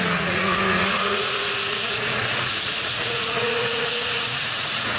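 Yamaha R6's inline-four engine running through a Termignoni full exhaust while riding, its pitch stepping up and down a few times with the throttle. Heavy wind rush on the microphone runs under it throughout.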